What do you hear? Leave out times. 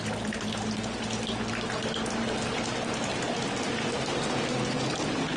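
Steady rain falling, a dense patter of many small drops.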